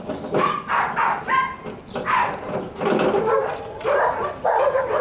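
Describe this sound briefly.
Many shelter dogs barking in their kennel runs, the barks overlapping.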